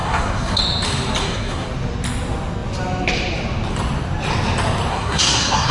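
Table tennis ball strikes: a few scattered sharp clicks, one with a brief ringing ping about half a second in, then a rally with the ball cracking off bats and table about once a second near the end, these the loudest. Low background chatter underneath.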